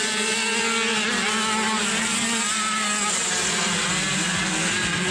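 Several classic 50cc two-stroke racing motorcycle engines running hard on a grass track, their notes overlapping at different pitches and rising and falling as the riders pass and work the throttle.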